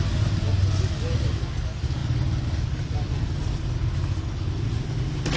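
Outdoor background noise: a steady low rumble, with a brief high rising chirp near the end.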